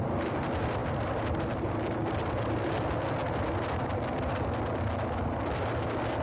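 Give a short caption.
Wind noise on the microphone of a moving motorcycle, over the engine's steady running note.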